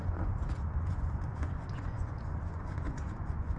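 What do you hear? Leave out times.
Hands working plastic electrical connectors and wiring on a motorcycle.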